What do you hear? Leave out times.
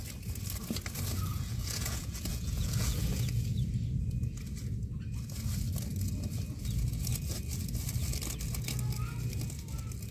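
Dry leaves and sacking lining a nest of eggs rustling and crackling on and off as a hand moves among the eggs, over a low steady hum.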